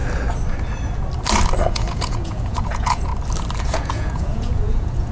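Spline roller pressing spline and screen mesh into a screen track: scattered small clicks and creaks, with one sharper click about a second in.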